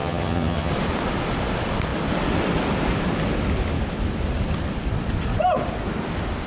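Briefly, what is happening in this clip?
Surf breaking on a rocky shoreline with wind, a steady rushing wash of sea noise.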